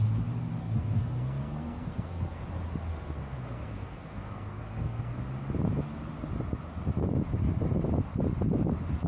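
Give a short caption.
Polaris Slingshot's four-cylinder engine driving past.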